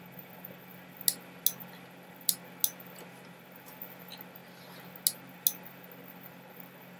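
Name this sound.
clicks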